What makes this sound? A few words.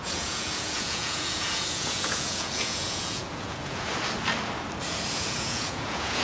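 aerosol spray can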